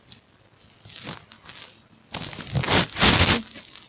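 Rustling and rubbing handling noise, coming in uneven bursts that grow to the loudest about three seconds in, with a small click near the end.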